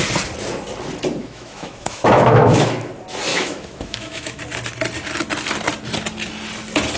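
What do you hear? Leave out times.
Packing being stripped off a new refrigerator: irregular rustling and scraping of plastic and foam sheets.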